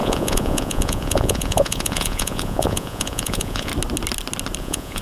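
Mountain bike rolling along a dirt single-track: low rumble of tyres and wind on the microphone, with rapid clicking and rattling from the bike over the bumps. A few brief rising squeaks come in about one and a half to three seconds in.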